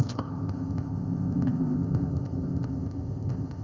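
Stylus writing on a tablet screen: faint scratches and light taps as the pen strokes out words, over a steady low electrical hum.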